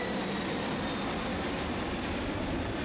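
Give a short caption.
Boeing 747-400F freighter's four turbofan engines at takeoff power as it rolls, lifts off and climbs away: a high fan whine over a rumble that grows louder.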